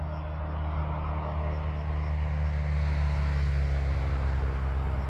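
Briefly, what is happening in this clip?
Train approaching: a steady low hum made of several tones over rumbling noise, growing louder throughout.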